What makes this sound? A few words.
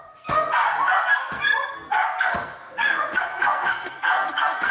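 dog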